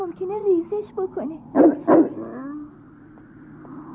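A dog whimpering in short rising-and-falling whines, then barking twice, loudly, about two seconds in, the barks half a second apart.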